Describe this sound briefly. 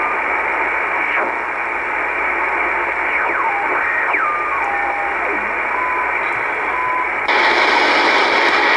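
Icom IC-R8500 receiver giving out shortwave static in upper-sideband mode while it is tuned across the 14 MHz utility band, with faint whistles gliding in pitch as signals pass by and a few short steady tones.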